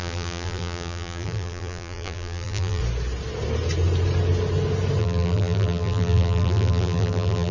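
Low vehicle engine rumble heard from inside a car. It grows louder about three and a half seconds in, holds a steady drone, then eases slightly near the end as traffic moves off through a construction zone.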